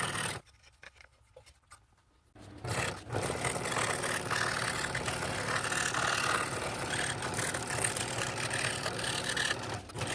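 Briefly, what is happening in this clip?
Scroll saw running, its fine blade cutting wood along a pattern in a steady, fairly quiet run.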